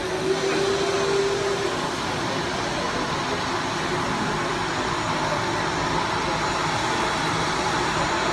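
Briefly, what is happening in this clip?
Parked helicopter's turbine engine running with the rotors still, a steady whooshing hum.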